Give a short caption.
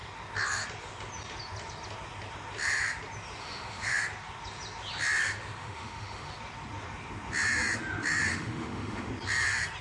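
A crow cawing over and over.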